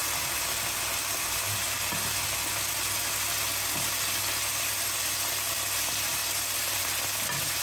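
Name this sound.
frying bacon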